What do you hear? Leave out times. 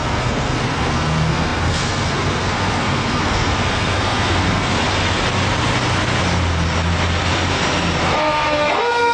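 Fire apparatus responding on a city street.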